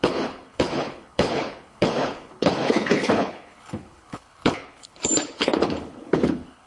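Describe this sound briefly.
A mallet striking the aluminium crankcase cover of an 18 hp Briggs & Stratton engine to drive a seal into the bearing bore.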